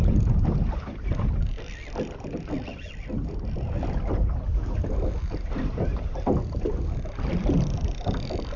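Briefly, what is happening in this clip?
Wind buffeting the microphone and small waves slapping against the hull of a small boat, with irregular knocks and rustles of handling throughout.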